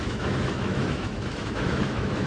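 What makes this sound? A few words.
train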